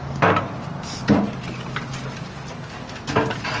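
Two sharp wooden knocks about a second apart as firewood is handled and pushed into the firebox of a small wood-burning stove.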